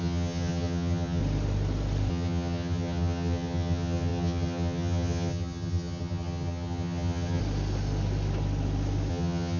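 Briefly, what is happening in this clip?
Z-type bucket elevator running, a steady low machine hum under a dense hiss and rattle of seeds pouring off the feed chute into the climbing buckets.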